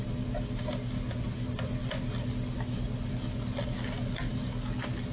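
Scattered sharp plastic clicks and taps, a few in all, as the MJX Hyper Go 16208 RC truck's body shell is worked onto its chassis clips without locking in yet. The loudest click is about two seconds in and another comes just after four seconds, over a steady low hum.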